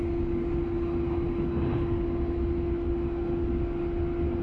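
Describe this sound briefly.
Cabin running noise of a JR East E531-series electric commuter train cruising at speed.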